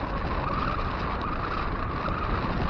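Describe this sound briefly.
Steady wind rushing over an action camera's microphone on a bicycle riding at about 20 mph, with the rolling noise of wide tyres on pavement mixed in.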